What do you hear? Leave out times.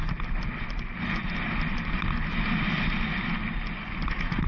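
Specialized Camber full-suspension mountain bike running fast down a loose gravel and dirt track: the tyres rumble and crunch over stones, with wind on the microphone and sharp knocks and rattles from the bike over bumps.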